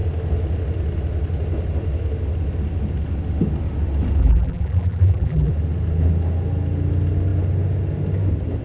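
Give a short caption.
Cabin noise inside a KiHa 185 diesel railcar under way: a steady low drone of the diesel engine and running gear.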